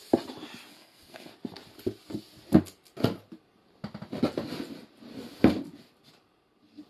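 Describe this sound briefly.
Hands opening a cardboard gift box and its paper packing: irregular rustling with several sharp knocks and taps.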